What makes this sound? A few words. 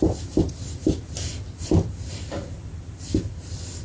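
taps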